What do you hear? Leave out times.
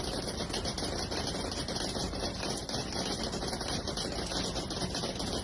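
Dense, steady crackling patter of wet snow falling onto snow-laden branches and ground.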